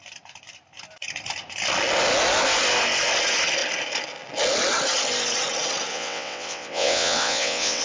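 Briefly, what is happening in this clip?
Chevrolet Camaro SS V8 with a straight-pipe exhaust idling with a choppy, uneven beat.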